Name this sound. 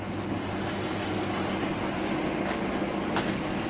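machine hum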